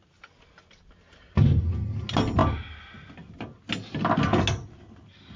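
Red steel base of a Harbor Freight drywall lift being unfolded and handled: its tubular legs and casters clank and rattle, with a sharp metal knock about one and a half seconds in and a second burst of clanks around four seconds, some of them ringing briefly.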